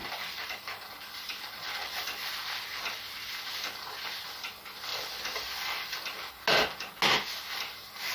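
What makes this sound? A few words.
leather clothing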